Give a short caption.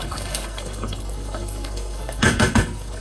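Water running steadily from a kitchen tap into a sink.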